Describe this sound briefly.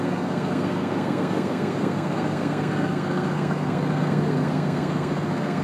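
Boat engine running steadily with an even low drone, over a constant rush of noise, as the vessel moves through the lock chamber.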